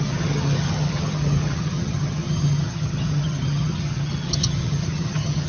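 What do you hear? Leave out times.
A steady low motor rumble with an even hiss, like a vehicle engine running.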